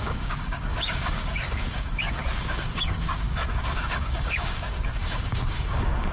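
A dog panting, with about half a dozen short, high squeaks scattered through.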